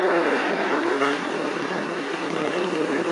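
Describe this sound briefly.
Motor traffic: several vehicle engines, motorcycles among them, passing by, their pitches rising and falling and crossing one another.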